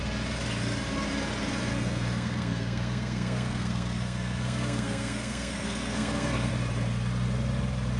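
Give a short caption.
1988 Case 1835C skid steer's three-cylinder diesel engine running steadily as the machine drives and maneuvers.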